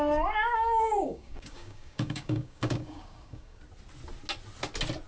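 A long pitched cry, held and then rising and breaking off about one and a half seconds in, followed by several scattered sharp knocks.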